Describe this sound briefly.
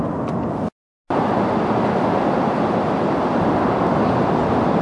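Steady outdoor city background noise, a distant traffic hum heard from high above the streets.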